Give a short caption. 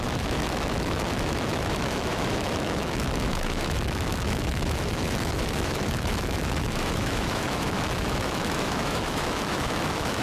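Powerboat running flat out through chop: a loud, steady rush of wind blasting the bow-mounted microphone, mixed with hull and water noise.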